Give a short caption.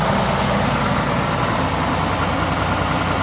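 Scania 113H truck's 11-litre straight-six diesel idling steadily.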